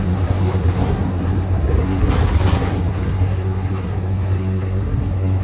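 Volvo B7RLE bus's six-cylinder diesel engine running under way with a steady low drone, heard from inside the passenger cabin, with a short burst of rattling about two seconds in.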